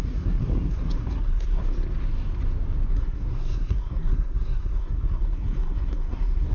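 Car engine and road noise heard from inside the moving car: a steady low rumble.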